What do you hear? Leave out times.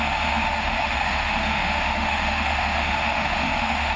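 Light aircraft's piston engine and propeller running steadily in flight, a loud constant drone with no change in pitch.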